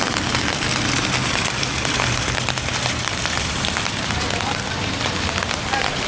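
Falling water pattering evenly, with many scattered sharp drop-like ticks, over a low steady hum.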